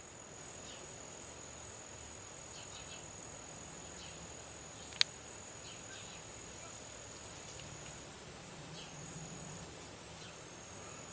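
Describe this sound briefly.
Insects singing: a steady high pulsing trill over a continuous high drone, with scattered short, faint chirps.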